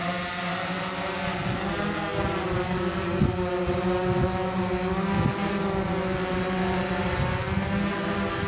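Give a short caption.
DJI hexacopter's six electric motors and propellers buzzing in flight, several close pitches wavering against one another.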